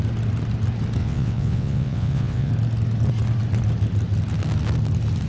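Engine of a Ford 4x4 modified pulling truck running steadily at a low, even pitch while stopped on the track with the sled still hitched. The run has ended short after trouble at mid-track.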